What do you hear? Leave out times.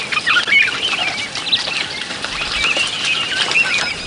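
Many wild birds chirping and calling around a waterhole, a steady chatter of short calls.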